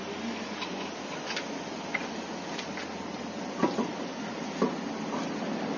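Light metallic clicks of a loosened wheel nut being spun off its stud by hand, then a few louder knocks about three and a half and four and a half seconds in as the alloy wheel is pulled off the hub, over steady background noise.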